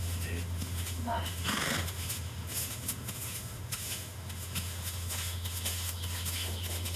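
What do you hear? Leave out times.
A horse walking on a sandy arena, hoofbeats soft on the sand.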